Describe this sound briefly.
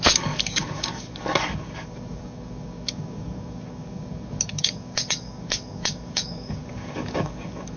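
Scattered sharp clicks and clatter from an RJ45 crimping tool and plastic modular connectors being handled.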